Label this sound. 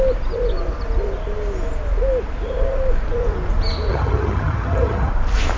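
dove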